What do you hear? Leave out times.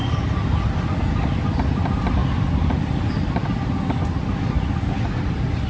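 Forest ambience.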